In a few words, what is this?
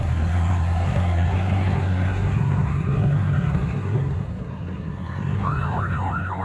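4x4 engine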